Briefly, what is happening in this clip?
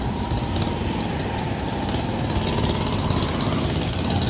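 Street traffic.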